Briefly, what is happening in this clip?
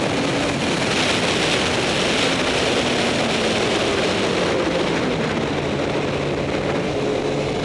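Honda CBR954RR's inline-four engine at speed on track, heard through heavy wind rush on the microphone.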